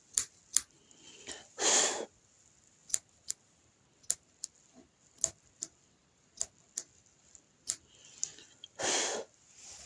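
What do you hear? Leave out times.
Small scissors snipping yarn on a punch-needle embroidery.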